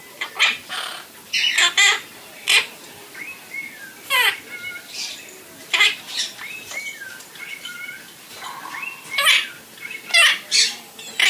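Quaker parrot (monk parakeet) calling: a string of short, sharp squawks and chirps mixed with whistled notes that glide up and down in pitch, busiest in the last few seconds.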